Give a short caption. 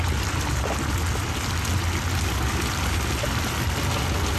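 Pot of basmati rice boiling hard in oily, salted water, a steady bubbling and crackling as the water cooks down into the rice, over a low steady hum.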